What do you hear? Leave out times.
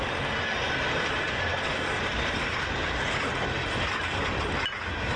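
Steel wheels of freight tank cars rolling past on the rails: a steady, loud rumble and clatter with a faint high squeal held over it.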